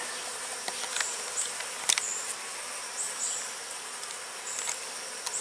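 Honey bees humming steadily around an open hive's frames, with a short sharp click about one and a half seconds in.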